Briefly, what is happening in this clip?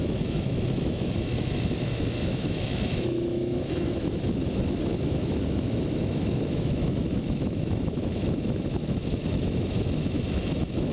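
Steady wind rush buffeting a moving camera's microphone at descending speed, a dense low rumble that keeps one level throughout.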